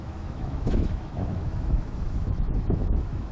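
Wind rumbling over the microphone on a swaying slingshot ride capsule, with a couple of short knocks or sounds about one second and three seconds in.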